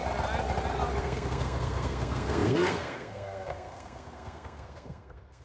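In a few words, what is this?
snowmobile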